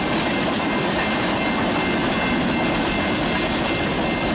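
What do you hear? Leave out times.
Freight train cars rolling steadily past at close range: a continuous rumble and rattle of wheels on the rails.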